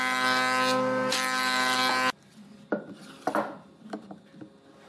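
Thickness planer running with a steady whine while planing a board, cutting off abruptly about two seconds in. Then a few light wooden knocks as blocks of wood are handled on a workbench.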